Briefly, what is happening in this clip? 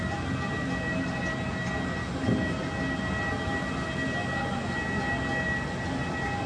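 Steady machine drone with a constant high-pitched whine over a low hum, typical of engines or ground power equipment running on an airport apron.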